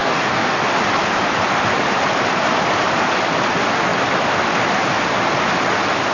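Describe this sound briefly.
A wide river rushing over shallow rapids: a steady, even roar of moving water that doesn't change.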